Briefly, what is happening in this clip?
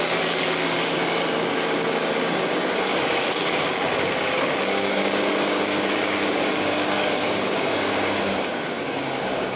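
Heavy engine running steadily.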